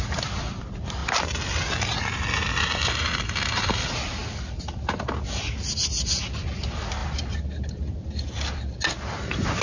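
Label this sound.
wood scraping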